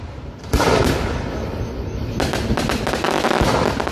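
Aerial fireworks shells bursting. There is one loud boom just under a second in, then a quick run of sharp bangs and crackling around three seconds in, which ends in another heavy boom.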